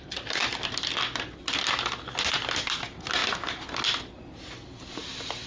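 Foil drink-mix pouch crinkling and rustling as it is handled, then a soft hiss of powdered drink mix pouring into a glass near the end.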